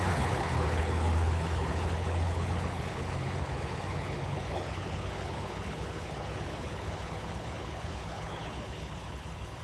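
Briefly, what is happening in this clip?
KiHa 187 series diesel railcar train pulling out along the platform, its diesel engines working hard under acceleration with a deep drone.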